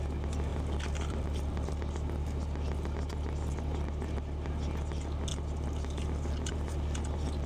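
Crunchy bites and chewing of crispy-coated fried chicken, a scatter of irregular crackling crunches, over a steady low hum.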